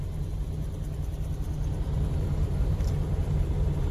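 Steady low hum of an idling semi truck's diesel engine, heard inside the cab, with a faint click or two near the end.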